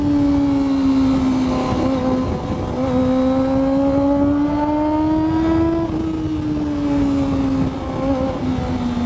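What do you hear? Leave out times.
Kawasaki Ninja ZX-25R's 249 cc inline-four engine screaming at high revs under way. Its note drifts slowly up and down.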